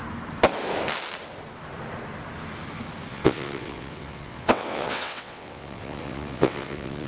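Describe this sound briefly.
A 500g multi-shot consumer fireworks cake firing.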